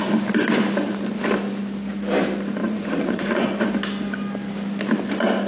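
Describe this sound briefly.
Scattered small clicks and taps of hands working on a plastic power-supply module, feeding the mains wires into its screw terminals and tightening them down, over a steady low hum.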